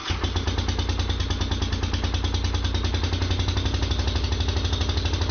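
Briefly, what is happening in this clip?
Freshly rebuilt 10 hp Kohler K241 single-cylinder engine on a 1973 Wheel Horse tractor being cranked over. A first cranking dies away.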